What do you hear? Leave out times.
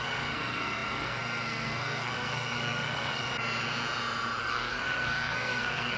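Electric polisher running at high speed, its foam pad buffing polish into a plastic headlight lens: a steady motor whine that wavers slightly in pitch as the pad is worked across the lens.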